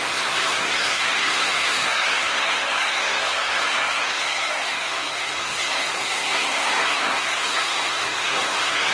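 Automatic faucet-part assembly machine running: a steady, dense mechanical rattle and clatter of small plastic parts moving along its feeder tracks.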